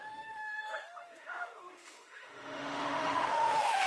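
Spectators shouting for the first couple of seconds. Then a rally car's engine is heard approaching at high revs, growing steadily louder until the car passes close by at the end.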